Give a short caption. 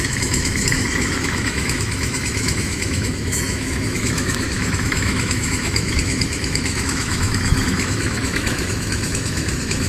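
A machine engine running steadily at a construction site, with noise heavy in the low end.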